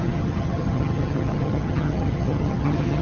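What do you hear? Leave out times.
Ferry's diesel engine running with a steady low rumble, heard from the deck.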